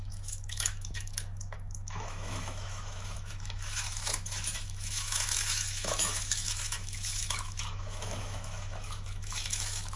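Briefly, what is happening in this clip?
Wet, crystallized Ariel detergent paste squeezed and crumbled by hand in a tub of soapy water: many small crackles and clicks from the crystals, with dripping and splashing as crystals and soapy water fall back into the tub.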